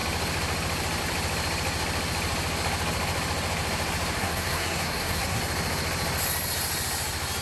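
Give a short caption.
Log band sawmill running steadily with a low, even machine hum.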